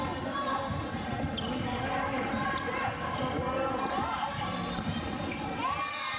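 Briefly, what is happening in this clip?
Indoor volleyball match: the ball being hit and players moving on the hard court, with voices from players and spectators, all echoing in a large hall.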